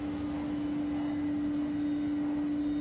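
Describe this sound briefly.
Plywood double size saw running.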